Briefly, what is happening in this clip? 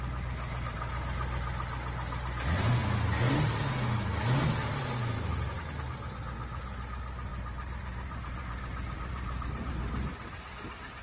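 1992 International 4600 box truck's Navistar diesel engine idling steadily.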